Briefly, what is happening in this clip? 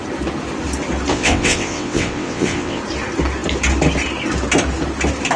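Steel spoon pressing and spreading a crumbly dry-fruit mixture in a stainless steel plate: faint, irregular clicks and scrapes.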